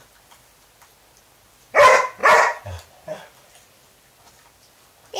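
A dog barking twice in quick succession, then a couple of softer barks, and a short drawn-out cry near the end.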